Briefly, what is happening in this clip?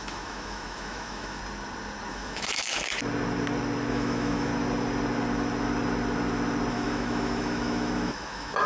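Close-up rustling and tearing of paper stick packets of hot chocolate powder, with small taps as powder and marshmallows go into chocolate half-shells, in scattered bursts.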